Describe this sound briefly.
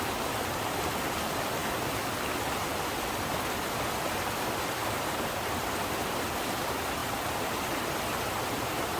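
Mountain stream cascading over boulders: a steady rush of water, even and unbroken throughout.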